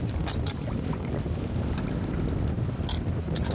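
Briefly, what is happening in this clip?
Water splashing and sloshing as hands wash pieces of parrot fish in an aluminium pot, with scattered sharp clicks and splashes. A steady low rumble of wind on the microphone runs underneath and is the loudest part.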